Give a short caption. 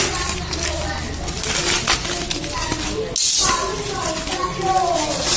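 A plastic mailer bag being slit open with a utility knife and handled, its plastic crinkling.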